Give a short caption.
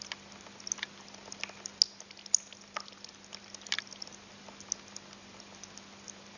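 Small tabletop fountain running: two thin water jets falling onto pebbles and water in a resin basin, making irregular drips and plinks over a steady low hum of its electric pump.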